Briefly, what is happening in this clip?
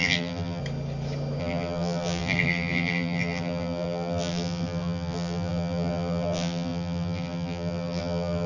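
A small metal tin being handled.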